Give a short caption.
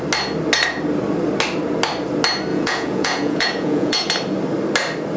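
Hand hammer striking red-hot rebar on an anvil while forging a blade.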